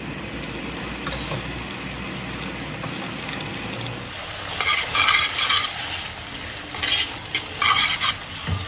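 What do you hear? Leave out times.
Spaghetti and oil sizzling in a frying pan with cherry tomatoes, while metal tongs clink and knock against the pot and pan as the pasta is lifted across from the boiling water.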